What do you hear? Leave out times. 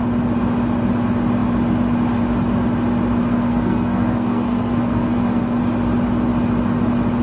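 Steady machine hum with one constant low tone over a faint even hiss, unchanging throughout, like a running room appliance.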